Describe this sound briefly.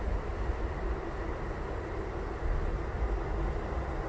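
Light rail car running, heard from inside the passenger cabin: a steady low rumble of wheels on the rails and running gear, with a few faint steady tones above it.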